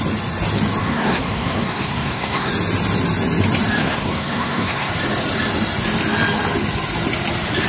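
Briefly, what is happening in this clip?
Old diesel engine's belt-driven line shaft and pulleys running steadily, driving a band saw. A constant high hiss sits over a low hum.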